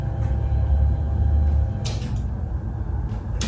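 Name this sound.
fuel pump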